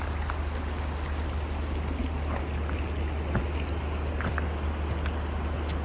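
Shallow mountain river running over a stony bed: a steady rushing of water, with a few faint short ticks over it.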